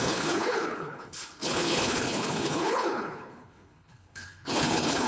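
Steady whirring noise of a small machine running. It breaks off sharply for a moment about one and a half seconds in, fades away over the next couple of seconds, and comes back suddenly near the end.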